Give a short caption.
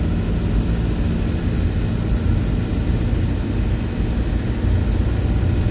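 Steady car interior noise while driving: engine and road rumble with tyre hiss from the wet road surface, heard from inside the cabin.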